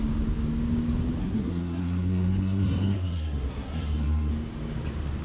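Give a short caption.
A motor engine running close by, a low hum whose pitch rises slowly, over a steady low rumble.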